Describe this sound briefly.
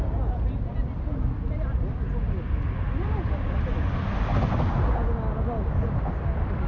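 City street ambience: passers-by talking over one another, with a steady low rumble of road traffic.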